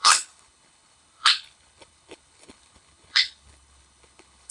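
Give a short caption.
Liquid being squeezed out of a balloon through its narrow nozzle.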